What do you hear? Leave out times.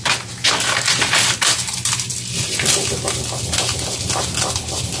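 Harmonica mouthpiece slider rubbed back and forth by hand on a sheet of sandpaper laid flat, a quick scratchy sanding with a few short pauses. Its bottom face is being dressed flat.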